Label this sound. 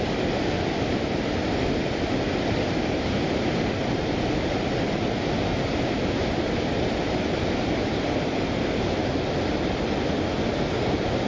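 river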